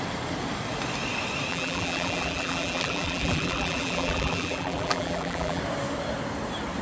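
Electric multiple-unit passenger train running past on the tracks below, a steady rumble of wheels on rail. A high whine holds for about three seconds, and two dull thumps come around three and four seconds in. Short bird chirps near the end.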